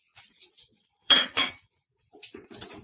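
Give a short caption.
Cooking spoon striking and scraping against a metal pan in about seven sharp clinks.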